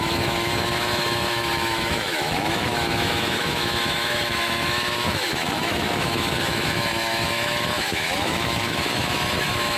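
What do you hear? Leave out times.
Two-stroke Stihl chainsaw running at high revs under load as it rip-cuts lengthwise through a log. Its engine note holds steady.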